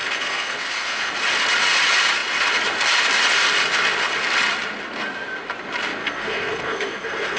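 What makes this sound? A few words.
wind and rain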